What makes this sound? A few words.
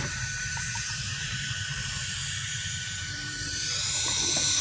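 power window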